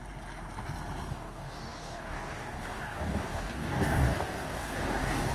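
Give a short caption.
A four-wheel drive pushing through a muddy water hole.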